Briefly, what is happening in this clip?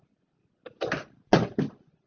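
Partly filled plastic water bottle being flipped and hitting the carpeted floor, giving a series of short, sharp knocks and clatters in several quick groups as it lands, tips and is picked up again.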